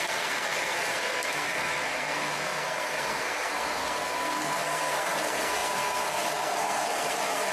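Lionel O-gauge model trains running on three-rail track: a steady whir of wheels and electric motors, with a faint steady whine.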